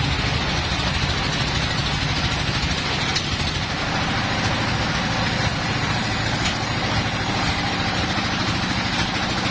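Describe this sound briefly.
Band sawmill machinery running steadily with a low engine-like hum, the saw idling between cuts while a log is loaded.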